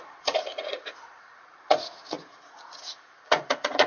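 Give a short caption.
Small brass valve parts handled on a workbench, clicking and tapping: irregular sharp little clicks in a few clusters, with short gaps between them.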